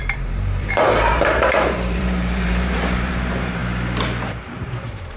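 Steel table ring of a spindle moulder set down on the metal table with a clank about a second in, followed by a steady low electric-motor hum from the machine that stops shortly after a click near the end.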